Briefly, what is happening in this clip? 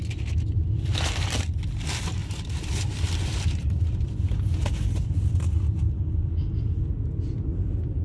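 Crumpled packing paper rustling and crackling as it is pulled out of a cardboard box, in several uneven bursts.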